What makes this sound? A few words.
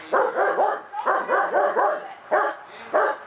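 dog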